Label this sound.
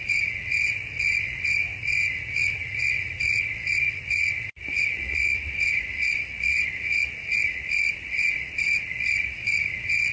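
cricket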